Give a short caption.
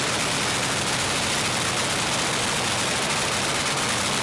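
Supercharged V8 of a front-engine dragster running steadily in the pits, very loud, with the recording distorting throughout.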